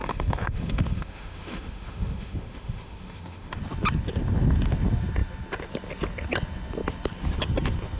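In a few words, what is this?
RC truck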